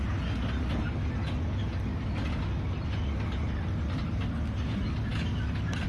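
Cabin noise inside a Golden Dragon XML6125J28C low-entry city bus: the engine's steady low drone, with scattered light clicks and rattles from the cabin fittings.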